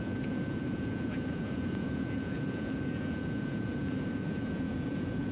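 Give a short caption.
Steady cabin noise inside a Boeing 737-700 in flight: the CFM56-7B turbofan engines and the airflow over the fuselage make a deep, even roar, with a thin, steady high whine above it.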